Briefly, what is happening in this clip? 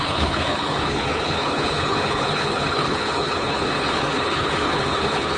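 Handheld gas blowtorch burning with a steady hiss of its blue flame.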